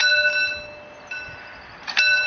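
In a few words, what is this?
crossing bell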